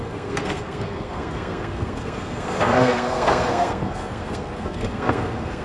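Moving escalator running steadily under busy airport-terminal background noise, with a brief louder pitched sound about two and a half seconds in.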